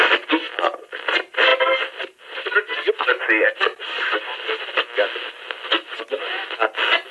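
Voices as heard through a small radio speaker: thin, tinny snippets of speech with no bass, changing every second or so, as if tuning across stations.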